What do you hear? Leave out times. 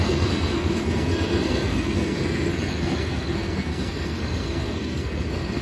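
Freight cars of a Florida East Coast Railway train rolling past close by: a steady, loud rumble of steel wheels on the rails.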